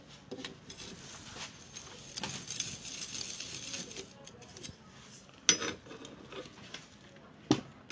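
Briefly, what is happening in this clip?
Small steel engine parts and a bolt clinking and tapping against the aluminium crankcase of a motorcycle engine as the gearshift drum's stopper arm is fitted by hand. The clinks are scattered and sharp.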